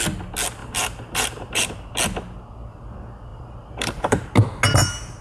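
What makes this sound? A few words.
ratchet screwdriver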